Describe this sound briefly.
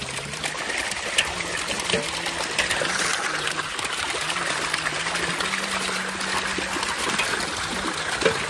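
A dense mass of live fish thrashing in shallow water inside a gathered net: a continuous splashing and spattering made of many small, quick splashes.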